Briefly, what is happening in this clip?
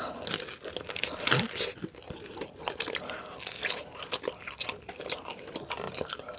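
Close-miked chewing and biting into a cheeseburger: an irregular run of crunches and mouth noises.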